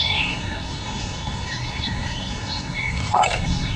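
Birds chirping faintly, and a single small splash on the water surface a little over three seconds in.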